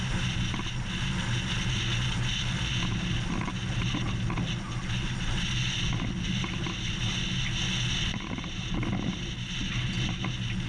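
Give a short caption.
Vehicle driving on a gravel dirt road: a steady low drone of engine and tyres on gravel, with a hiss over it that swells and fades.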